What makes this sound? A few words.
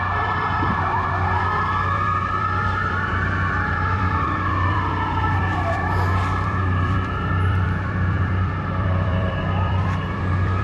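siren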